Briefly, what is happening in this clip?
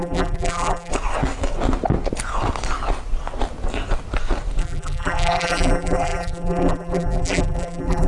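Close-up biting and chewing of frozen foam ice: a quick, uneven series of soft, powdery crunches.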